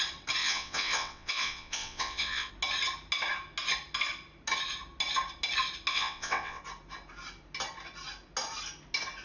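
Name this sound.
saucepan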